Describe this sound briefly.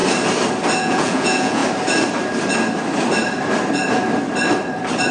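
Locomotive running through a tunnel, heard from inside the cab.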